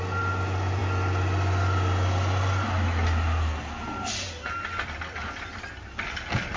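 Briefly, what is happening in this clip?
Automated side-loader garbage truck reversing with its backup alarm beeping over the rumble of its diesel engine.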